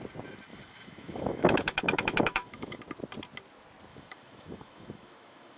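A metal fork scraping and clicking against a cast-iron skillet as scrambled eggs are stirred, with a quick run of about ten sharp clicks around one and a half seconds in.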